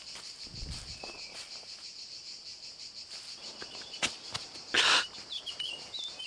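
Crickets chirring steadily, with dry leaves rustling and crackling as burlap sacks are handled among them; a louder, brief rustle about five seconds in.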